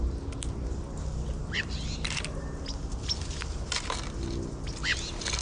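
Magpies feeding at a platform feeder: scattered sharp taps and clicks, with a few short chirping bird calls, over a steady low background hum.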